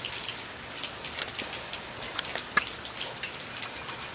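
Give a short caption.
Steady rain falling, a dense patter of drops that keeps an even level.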